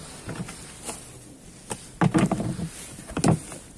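Plastic lid being handled and lifted off a plastic rice-storage bucket: a few light knocks, then a louder burst of scraping and knocking about halfway through and a sharp knock near the end.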